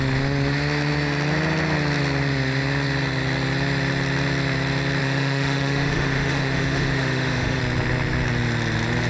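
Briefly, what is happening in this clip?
Blade mQX micro quadcopter's four electric motors and propellers running, heard from a camera riding on the craft.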